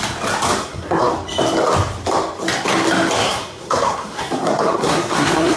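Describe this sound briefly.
Plastic sport-stacking cups being stacked and unstacked at speed by two players working together in a doubles cycle run: a fast, uneven clatter of cups clicking and tapping against each other and the table.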